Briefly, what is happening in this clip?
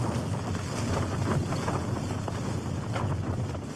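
Strong wind gusting against a tent, heard from inside: a loud, dense rushing that rises and falls, with many short slaps of the fabric.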